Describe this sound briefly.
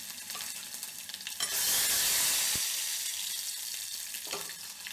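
Hot oil sizzling and crackling as crushed fennel and garlic fry in a tempering of mustard seeds and urad dal.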